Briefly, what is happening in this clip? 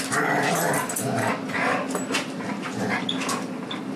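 Dog growling low and steadily, a warning growl at being pushed around.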